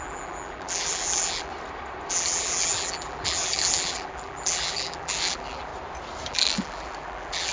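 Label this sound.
spray can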